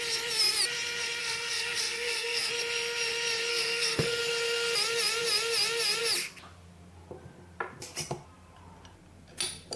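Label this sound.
electric screwdriver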